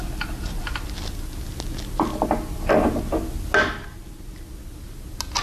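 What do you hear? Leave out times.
Quick clicks, rattles and clunks of metal parts being handled as a serrated contact wheel is fitted onto a stopped belt grinder.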